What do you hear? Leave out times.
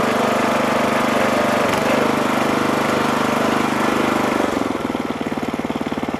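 Small 5 hp single-cylinder gas engine of a wood splitter running steadily.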